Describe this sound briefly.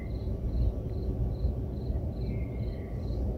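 A cricket chirping steadily in even, regular pulses, with birds calling briefly now and then, over a faint low rumble of dawn ambience.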